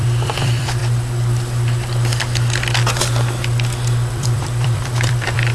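Light scattered clicks and crinkles of a scale model's packaging and tie-downs being handled, over a steady low hum.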